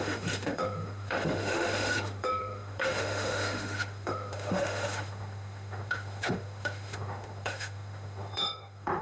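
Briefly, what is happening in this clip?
Chef's knife scraping diced onion off a wooden cutting board into a glass bowl: stretches of blade scraping along the board, broken by sharp knocks of the knife on the board and clinks on the glass rim, some ringing briefly. A steady low hum runs underneath.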